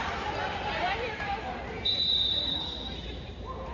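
Referee's whistle: one long, steady blast starting about halfway through, over spectators' chatter in the gym. It calls a timeout.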